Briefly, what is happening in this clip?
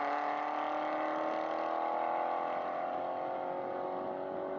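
Tuned Porsche Panamera Turbo S E-Hybrid's twin-turbo V8 accelerating hard from a standing start. The engine note climbs and drops back at each of several quick upshifts.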